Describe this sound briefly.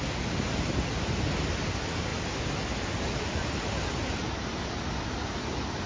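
Rhine Falls: white water of a wide river waterfall pouring over rocks close by, a loud, dense, steady rush whose tone changes abruptly several times.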